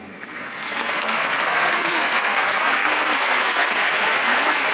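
Audience applauding, the clapping swelling in over about the first second and then holding steady.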